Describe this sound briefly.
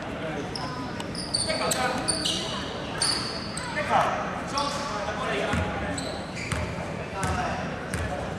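Basketball bouncing on a hardwood gym floor, with several players' voices, echoing in a large sports hall.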